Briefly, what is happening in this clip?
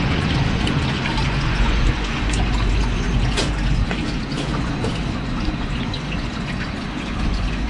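Hot-spring water trickling and dripping in a granite basin.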